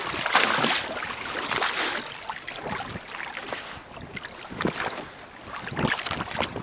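Small choppy waves lapping and slapping against the side of a small boat, with wind on the microphone and a few light knocks.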